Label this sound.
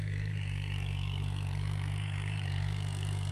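tractor engine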